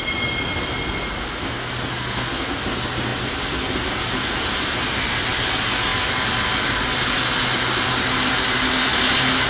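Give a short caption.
SMRT MRT train running past on an elevated track, a steady rumbling rush of wheels on rail.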